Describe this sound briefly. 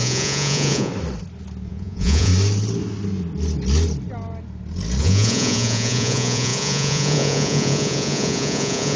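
An SUV's engine revving up and falling back again and again as it tries to drive out of deep mud, with loud bursts of rushing noise as it works.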